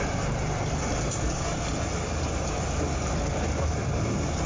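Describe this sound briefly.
A fishing boat's engine running steadily at idle, a low hum under a steady hiss of wind and sea.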